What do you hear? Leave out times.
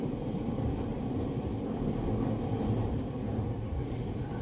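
Running noise heard inside a JR East E217 series electric train's motor car.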